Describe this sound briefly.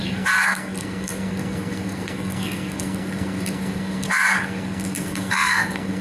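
House crows cawing.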